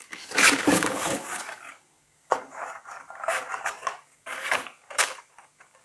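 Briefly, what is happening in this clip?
A beeswax foundation sheet being laid into a wired wooden hive frame and the frame handled on a board: a run of uneven rustling, sliding and scraping noises.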